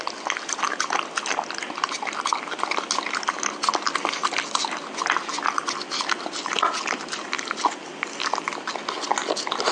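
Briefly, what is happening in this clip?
A dog eating soupy wet canned food from a plastic bowl: steady wet chewing with many quick clicks and smacks.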